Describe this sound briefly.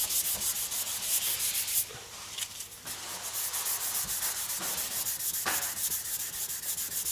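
Hand sanding of a car's painted steel wheel-arch lip with a fine abrasive pad: quick back-and-forth scrubbing strokes with a few brief pauses, keying the old paint for repainting.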